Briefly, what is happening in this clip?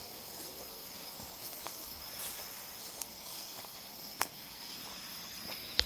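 Steady high chirring of insects in the grass.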